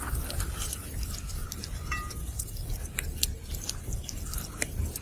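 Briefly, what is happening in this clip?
Crisp crackling and rustling of fresh leafy greens handled and shaken by hand, with many small sharp clicks over a steady low rumble.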